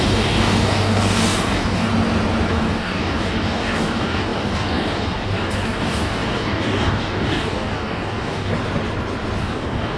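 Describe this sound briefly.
Freight train cars rolling past on the rails: a steady rumble with faint clicks from the wheels.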